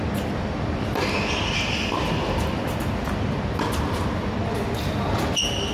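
Tennis rally on an indoor hard court: a serve is struck about a second in, the loudest hit, followed by ball bounces and racket strikes every second or two. A brief high squeak comes with a hit near the end.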